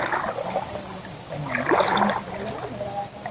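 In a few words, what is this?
water splashing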